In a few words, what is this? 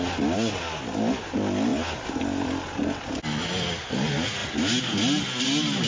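motorcycle engine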